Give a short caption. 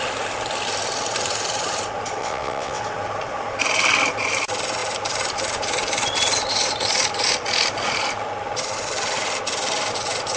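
Wood lathe running with a hand-held turning tool cutting into the spinning wooden workpiece, a steady scraping noise over the motor's hum.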